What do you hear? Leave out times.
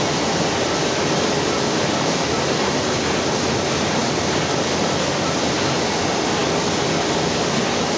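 Sheet-fed offset printing press running: a loud, even mechanical din with a few faint steady tones in it.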